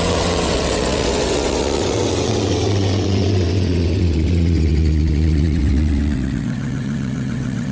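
A vehicle engine running, its pitch falling slowly as the revs come down over several seconds, over a deep low rumble. The sound cuts off abruptly near the end.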